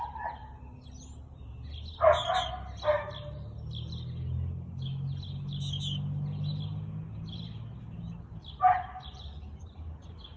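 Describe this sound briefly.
A husky barking now and then.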